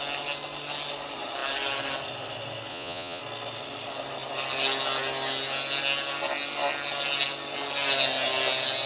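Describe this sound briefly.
Einhell GE-LE 18/190 cordless lawn edger running, its thick steel blade cutting through turf and soil along edging stones, with scraping that swells and fades as the load changes and the blade grinds against the stones now and then.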